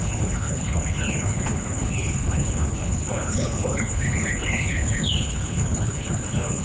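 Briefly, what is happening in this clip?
Evening outdoor ambience.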